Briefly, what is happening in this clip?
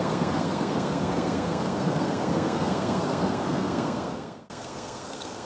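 Steady rush of flowing water.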